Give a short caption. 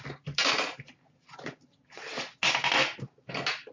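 Packaging rustling and crinkling as a sealed hockey card box is unwrapped and its tin opened by hand: irregular short crackles.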